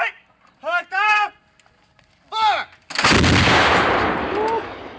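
M777 155 mm towed howitzer firing once about three seconds in: a sudden blast followed by a long rolling rumble that fades over about two seconds. Short shouted calls come before the shot.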